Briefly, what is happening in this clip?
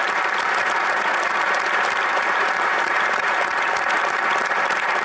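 A large crowd applauding in a sustained ovation, many hands clapping densely and steadily at an even level.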